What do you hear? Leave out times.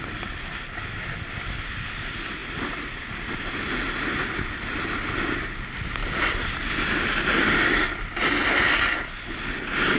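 Wind rushing over the microphone, mixed with the hiss and scrape of edges sliding on packed snow while riding down a groomed piste.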